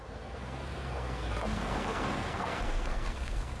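Sound-design ambience: a low rumbling noise that swells steadily louder, with faint steady tones entering partway through.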